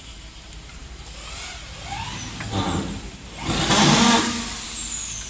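A motor-driven machine passing by: its running noise swells to a peak about four seconds in and then fades, with a high whine sliding down in pitch as it goes.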